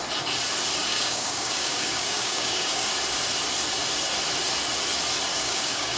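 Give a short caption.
Water running hard from a tap in a steady hissing rush whose tone shifts now and then as the stream splashes.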